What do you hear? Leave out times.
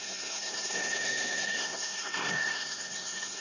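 Vacuum cleaner running through a hose and crevice nozzle as it is worked over car floor carpet: a steady hiss with one even, high-pitched whine.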